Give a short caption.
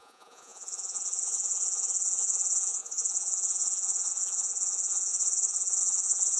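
Common grasshopper warbler reeling.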